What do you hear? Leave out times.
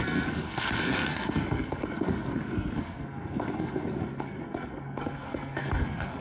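Aerial fireworks display: a string of sharp bangs and crackling pops at irregular intervals.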